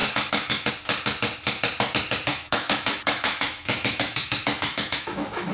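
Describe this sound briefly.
Hand sawing through hardwood: quick back-and-forth saw strokes in several bouts, broken by short pauses and quieter stretches.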